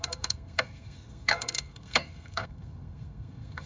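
Socket ratchet clicking in short bursts and single clicks as the alternator bracket bolt is tightened.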